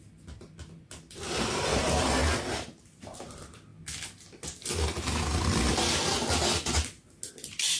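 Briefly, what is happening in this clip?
A knife slitting the packing tape along the seams of a large cardboard box, in three long scraping strokes with pauses between them.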